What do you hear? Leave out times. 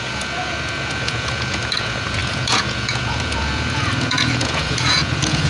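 A metal spoon stirring boiling chopped tomatoes in an aluminium pot, with frequent irregular clicks and scrapes of the spoon against the pot.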